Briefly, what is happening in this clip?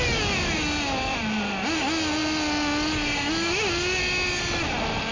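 Bycmo radio-controlled car's nitro engine, heard up close from on board, revving hard and easing off again and again.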